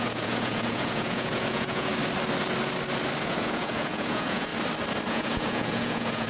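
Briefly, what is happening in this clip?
Forge fire under forced air from a blower: a steady rush of air through the burning fuel, with a low motor hum underneath.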